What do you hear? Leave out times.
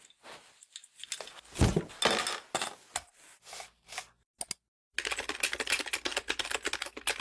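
Computer keyboard typing: runs of quick key clicks.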